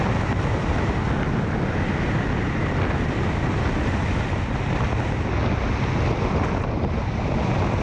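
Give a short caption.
Car driving at speed: a steady rush of wind over the microphone with road and tyre noise, and a faint steady high whine underneath.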